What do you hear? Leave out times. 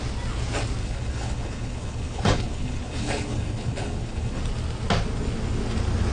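Cooking utensils knocking and tapping at a toast griddle.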